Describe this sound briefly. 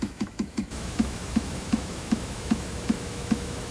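Water dripping from the outlet of an opened heat pump antifreeze valve.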